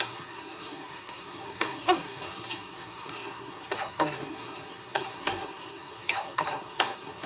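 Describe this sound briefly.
A spatula stirring and scraping fried rice in a nonstick wok.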